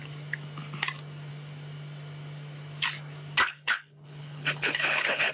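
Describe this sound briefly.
Sharp plastic clicks and snaps from a spring-loaded dinosaur candy-holder toy as its arm pulls back and swings out, over a steady low hum.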